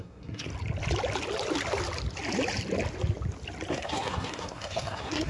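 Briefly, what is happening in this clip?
Paddling an inflatable kayak: paddle strokes splashing, with water gurgling and trickling along the hull.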